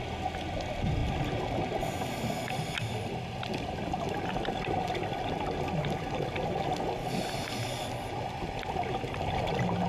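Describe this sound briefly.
Underwater sound picked up by a diver's camera: a steady low rush of water.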